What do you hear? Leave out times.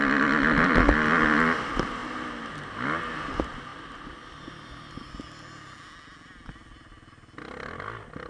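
Motocross bike engine revving hard in four long bursts as the throttle is opened along the track, falling back to a quieter, lower running between them as the rider rolls off.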